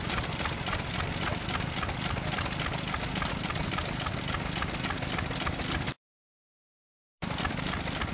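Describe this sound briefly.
An old hopper-cooled stationary engine running with a quick, even beat.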